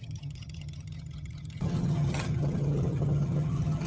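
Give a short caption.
Deep rumble of large vehicle engines fading in.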